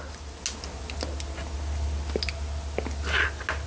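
Scattered small clicks and handling sounds as a hot soldering iron is pushed through layered nylon webbing to melt a hole, with a short hiss about three and a half seconds in, over a low steady hum.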